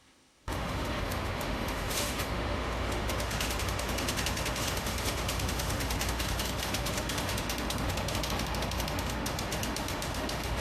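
White-bellied caique on a wooden tabletop making a rapid, steady run of ratchet-like clicking and scratching, starting about half a second in after a moment of silence.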